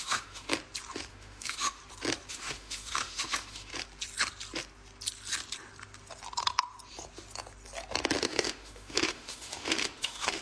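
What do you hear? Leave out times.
Hard ice being bitten and chewed: a dense, continuous run of sharp crunching cracks.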